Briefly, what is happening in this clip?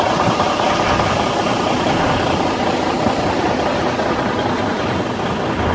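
Semi-truck's diesel engine idling steadily, heard close to the cab.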